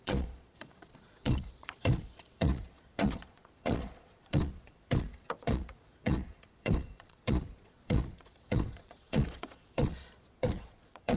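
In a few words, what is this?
hand tool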